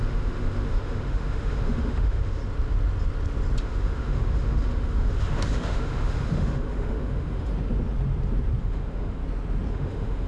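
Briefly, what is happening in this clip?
Car driving, heard through an action camera mounted on the car.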